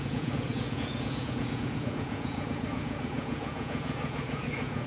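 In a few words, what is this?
engine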